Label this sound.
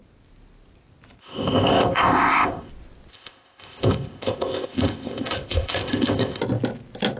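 drill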